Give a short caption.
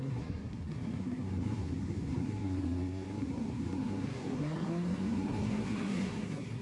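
Motorcycle engine heard from the rider's own bike, its pitch rising and falling as it revs through the gears.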